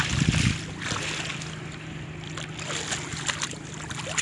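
Water splashing and sloshing as a wader hauls a fishing net through shallow muddy water, loudest in the first second, then small splashes and drips. A steady low hum runs underneath.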